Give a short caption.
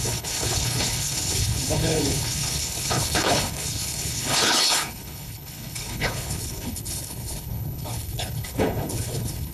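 Beef fillet sizzling in a hot pan.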